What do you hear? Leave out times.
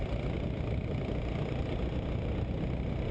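Racing kart's engine running continuously at race speed, heard from on board the kart, with a dense rush of wind and road noise.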